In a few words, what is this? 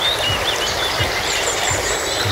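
birds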